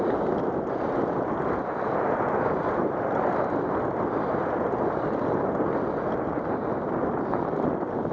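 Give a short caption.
Steady wind rush on the microphone of a camera moving at riding speed, likely on a bicycle, along a concrete path. It is an even noise with no distinct knocks or clicks.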